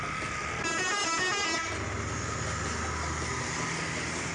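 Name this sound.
bus horn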